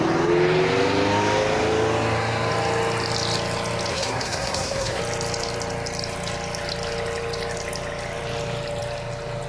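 Spin-dryer motor of a Giantex twin-tub portable washing machine starting a spin cycle. Its whine rises in pitch and settles into a steady hum about one and a half seconds in, while spun-out water splashes from the drain hose into the bathtub.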